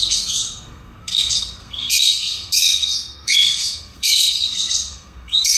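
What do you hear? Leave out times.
Peach-faced lovebirds calling.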